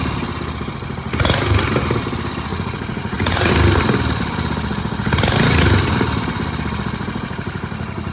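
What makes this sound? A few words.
motorcycle engine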